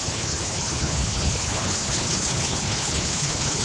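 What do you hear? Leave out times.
Steady, even outdoor background hiss, strongest in the high range. No distinct event stands out.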